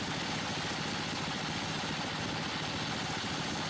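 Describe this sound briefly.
Band sawmill running and cutting through Albizia procera (wangkal) timber: a steady, unbroken machine noise of the running blade and its drive.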